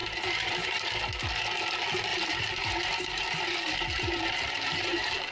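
Long bar spoon stirring ice cubes in a large glass drink dispenser: fast, continuous clinking and rattling of ice against the glass, stopping about five seconds in.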